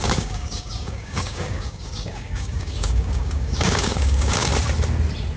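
Two fighting roosters flapping their wings in sudden flurries: a short burst just after the start, then a longer, louder flurry about four seconds in as they clash.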